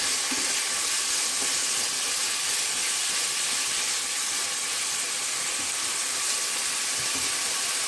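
Chicken livers and onion frying in oil in a frying pan, sizzling steadily, stirred with a wooden spatula.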